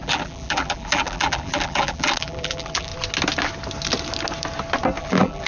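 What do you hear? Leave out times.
Handling noise from a power cable and plug being connected.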